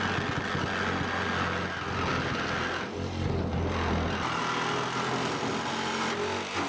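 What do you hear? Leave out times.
Jigsaw running steadily as it cuts down through the bus roof's metal and fiberglass insulation; the saw starts abruptly.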